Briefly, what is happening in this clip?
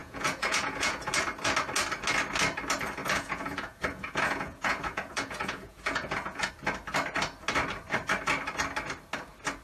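Small metal fittings being worked by hand on a steel channel frame.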